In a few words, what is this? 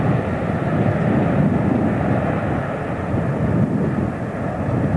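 aircraft engine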